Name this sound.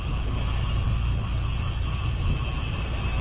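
boat motor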